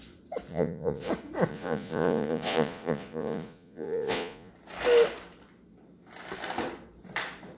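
Long-haired cat meowing over and over, asking for treats: a quick run of short rising-and-falling calls, the loudest about halfway through. Rustling of a plastic treat bag is mixed in.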